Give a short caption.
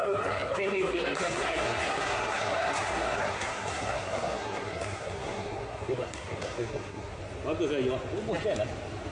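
Squash rally: repeated sharp knocks of rackets striking the ball and the ball hitting the court walls.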